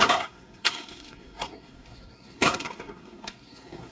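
Plastic back cover of an LED TV being pried and lifted off, giving a few sharp cracking knocks as its clips let go, the loudest near the start and about two-thirds through.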